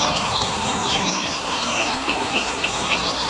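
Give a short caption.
Several songbirds singing at once, with many overlapping warbling phrases and fast rattling trills, over a steady background hiss.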